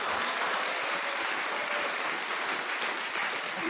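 Studio audience applauding and laughing steadily for several seconds, a sustained wash of clapping.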